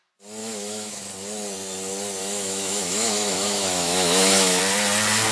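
Suzuki RV125's single-cylinder two-stroke engine running as the bike is ridden, a steady buzzing note whose pitch wavers a little with the throttle. It starts after a brief moment of silence.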